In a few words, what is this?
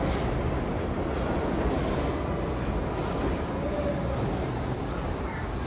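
subway train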